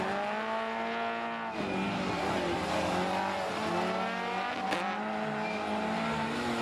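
Rally car engine revving hard, its pitch climbing and dropping back repeatedly through gear changes as the car slides through a tight turn, with tyres squealing. A sharp crack about four and a half seconds in.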